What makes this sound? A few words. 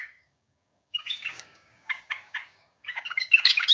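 bulbul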